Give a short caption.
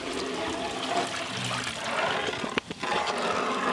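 Water poured into a large metal pot of sugar and swished around with a metal ladle to make sugar syrup: a steady rush of splashing water.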